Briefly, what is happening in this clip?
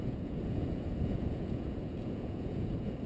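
Wind buffeting the microphone of a bicycle-mounted camera during a fast downhill ride.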